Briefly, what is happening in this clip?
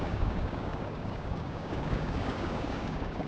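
Small waves washing and splashing over a rock shelf at the water's edge, with wind buffeting the microphone in a steady low rumble.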